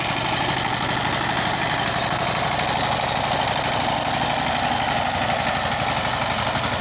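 Two-wheel power tiller's single-cylinder diesel engine running steadily under load with a rapid, even chugging, as its cage wheels work through a flooded paddy field.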